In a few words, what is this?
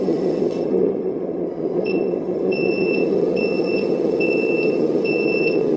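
RC truck sound module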